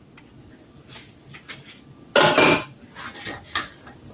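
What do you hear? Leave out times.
Kitchen handling sounds: corn kernels being tipped into a stainless steel mixing bowl and a spatula mixing them into batter, with soft scrapes and ticks.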